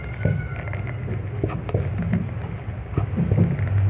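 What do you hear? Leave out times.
Plastic glue bottle squeezed and handled over a plastic bowl.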